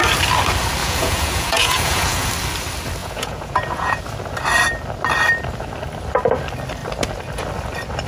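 A metal spatula scraping and clanking against a large wok as cauliflower, chicken and carrots are stir-fried, with sharp clanks now and then over a sizzle that dies down after about three seconds.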